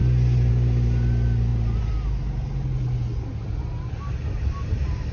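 Car engine droning steadily, heard from inside the cabin, then fading away about one and a half to two and a half seconds in. This leaves the low rumble of tyres on the wet road.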